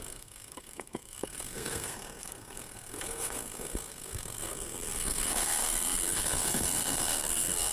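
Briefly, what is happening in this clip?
Mountain bike rolling downhill, heard from a handlebar-mounted camera.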